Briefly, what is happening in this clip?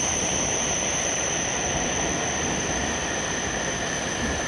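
E7 series Shinkansen train pulling into the platform and slowing, with a steady rushing noise.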